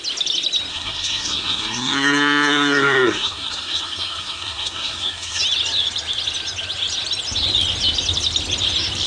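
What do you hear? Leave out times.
A cow mooing.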